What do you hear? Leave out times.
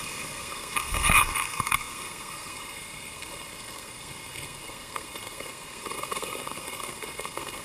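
RC rock crawler working over rocks, its electric drivetrain giving a faint whine.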